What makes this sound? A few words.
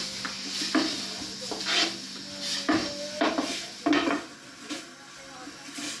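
kitchenware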